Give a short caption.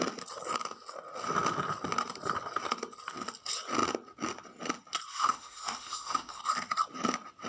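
Close-up crunching of hard white ice chunks being bitten and chewed, a dense, irregular run of sharp cracks and crumbling.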